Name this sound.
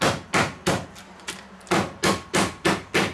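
meat mallet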